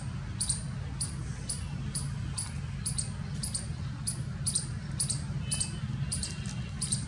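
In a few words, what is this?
squirrel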